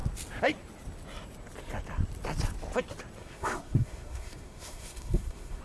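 A dog barking twice in short, sharp barks around the middle, with a couple of dull thumps on grass after them.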